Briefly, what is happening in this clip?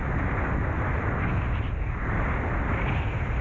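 Wind buffeting the camera microphone: a loud, deep rumble with a rushing hiss that swells and eases irregularly.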